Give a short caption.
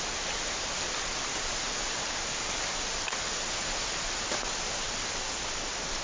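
Steady hiss of temperate rainforest ambience with a few sharp clicks.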